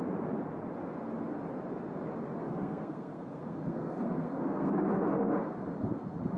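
Rumble of Blue Angels F/A-18 Hornet jets passing overhead, swelling about five seconds in.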